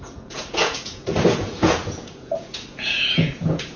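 A few short knocks and mouth sounds from people drinking out of glass bottles and setting them down on a wooden table, with two low thuds near the end.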